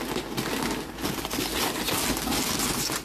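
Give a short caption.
Paper and packaging rustling and crinkling in irregular scrapes as items are handled.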